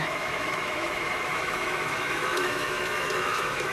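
Stand mixer motor running steadily on low speed, its paddle attachment turning a wet bread dough in a steel bowl.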